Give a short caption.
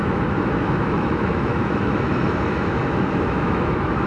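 Twin-engine Airbus A320-family jet airliner at takeoff power during takeoff and climb-out, a dense, steady engine rumble.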